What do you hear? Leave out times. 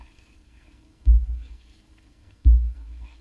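Paddling a small narrow boat with a plastic paddle: water swishes and splashes with each stroke, and a low thump comes with every stroke.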